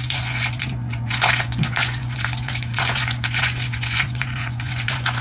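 Small plastic Oreo cookie wrapper crinkling as it is pulled open by hand, a run of irregular small crackles.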